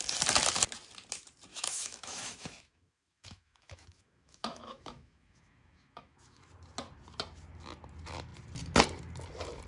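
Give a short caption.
Cellophane wrapper of a giant lollipop being crinkled and torn open.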